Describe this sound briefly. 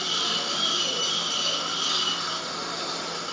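Dental equipment working in a patient's mouth.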